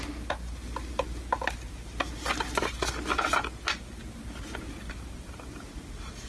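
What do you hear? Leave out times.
Scattered clicks and knocks of a 3D-printed plastic injection mold being handled and opened.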